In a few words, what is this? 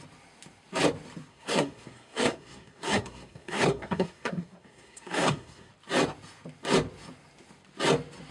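knife whittling wood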